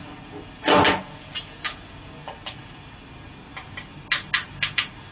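Knocks of a smartphone and a remote being handled on a hard tabletop, the loudest about half a second in, then four quick small clicks near the end from remote buttons being pressed.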